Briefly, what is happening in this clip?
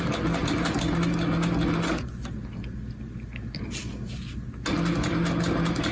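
Longarm quilting machine stitching, its needle going in a rapid even rhythm over a steady hum.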